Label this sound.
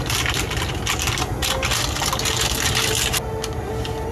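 cooking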